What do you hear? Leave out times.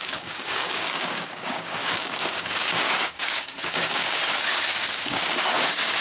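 Cardboard shipping box being opened by hand: a cutter slitting the packing tape, the flaps scraping open, and crumpled brown packing paper crinkling as it is pulled out.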